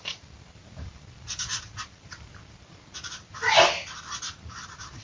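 Sharpie felt-tip marker writing on a sheet of paper: faint, short scratchy strokes as the letters are drawn, the loudest a little before the end.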